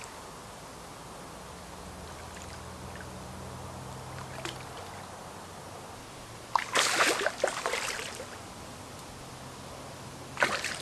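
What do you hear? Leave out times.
Hooked carp splashing and thrashing at the water's surface as it is played in and netted. There are three bursts of splashing.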